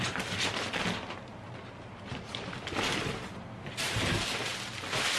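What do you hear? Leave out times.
Paper gift wrapping and cellophane rustling and crinkling as wrapped packages are handled and pulled out of a cardboard box.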